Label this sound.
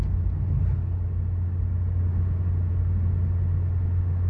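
car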